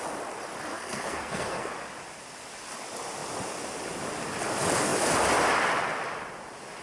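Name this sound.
sea waves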